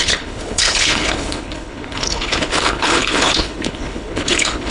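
Steamed mussels being gently stirred with a perforated metal skimmer in a metal pot: the shells clatter and rattle against each other and the skimmer in several short crackly bursts, about a second apart.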